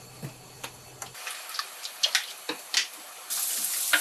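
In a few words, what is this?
knife chopping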